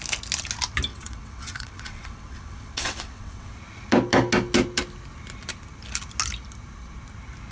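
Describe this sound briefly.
Ketchup fried rice sizzling in a frying pan as a wooden spatula stirs it and knocks against the pan.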